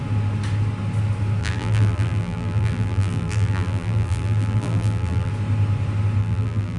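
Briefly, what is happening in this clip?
A steady low hum.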